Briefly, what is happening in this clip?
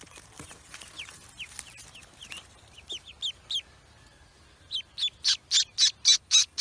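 A duckling peeping.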